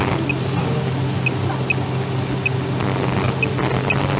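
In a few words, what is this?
car interior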